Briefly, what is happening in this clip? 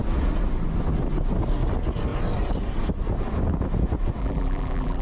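A car going past on a racetrack, heard from trackside, swells briefly.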